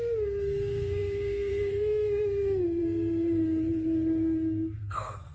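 Beatboxer humming one long held note over a low buzzing bass drone; the note steps down in pitch about three seconds in. Near the end a short sharp hiss cuts in.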